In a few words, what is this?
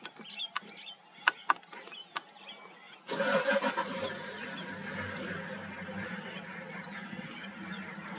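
vehicle engine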